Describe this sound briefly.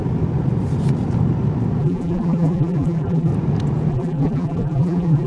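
Steady cabin noise inside a Boeing 787-9 airliner: an even low rumble of airflow and engines, with a few faint clicks.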